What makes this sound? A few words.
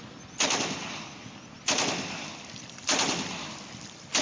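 pistol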